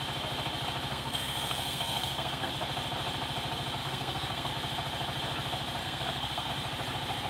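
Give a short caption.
Belt-driven band sawmill running steadily with a constant high whine while a teak slab is pushed through the blade.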